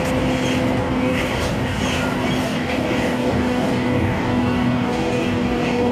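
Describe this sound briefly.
Steady running noise inside the car of an MTR A-Train electric multiple unit travelling at speed: wheels rumbling on the rails, with a faint motor whine that slowly drops in pitch.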